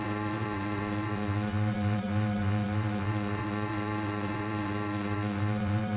Sound effects > Other mechanisms, engines, machines
IDM Atmosphare11 (G# note )
IDM, Working